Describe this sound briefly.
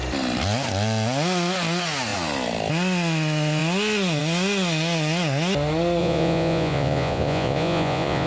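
Two-stroke chainsaw idling.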